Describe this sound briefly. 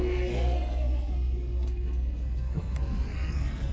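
Car cabin noise while driving.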